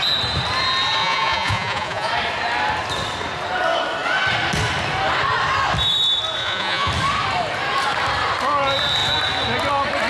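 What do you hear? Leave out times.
Indoor volleyball play in a large, echoing gym.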